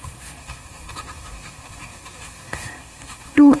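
A pen writing on paper: faint, scattered scratching strokes. Speech starts near the end.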